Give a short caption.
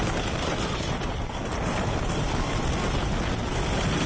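Wooden roller coaster train running fast over the track, a loud, steady rattling rumble of wheels on the wooden structure, mixed with heavy wind buffeting the rider's microphone.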